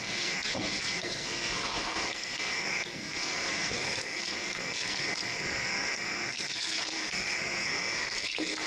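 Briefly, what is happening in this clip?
Water being poured from a jug into a hot pot of rice and vegetables, with a steady liquid hiss and occasional knocks of a wooden spoon stirring in the pot.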